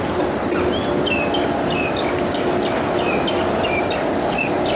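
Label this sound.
bird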